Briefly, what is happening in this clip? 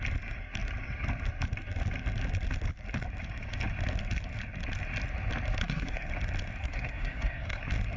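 Dog sled runners on packed snow as a four-dog team pulls the sled along at speed: a steady, loud rumble and hiss, with many small rattles and clicks from the sled.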